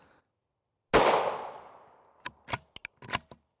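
A single .223 Remington rifle shot (55-grain FMJ) from a 22-inch-barrelled TC Compass bolt-action rifle about a second in, its report echoing away over about a second. Several short sharp clicks follow.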